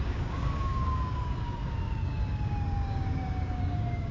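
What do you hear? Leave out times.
Police escort sirens wailing, several overlapping: each tone jumps up quickly.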